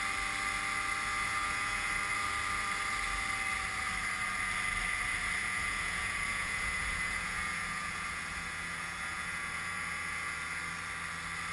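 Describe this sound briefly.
Two-stroke snowmobile engine running steadily at trail speed.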